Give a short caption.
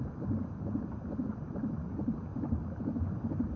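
Low, irregular rumbling ambience with no clear tune or speech, laid under the embryo footage as the film's sound bed.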